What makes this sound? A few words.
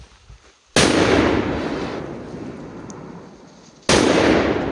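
firecracker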